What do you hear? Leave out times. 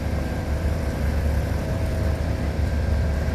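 Concrete pump truck running steadily while pumping concrete through the delivery hose.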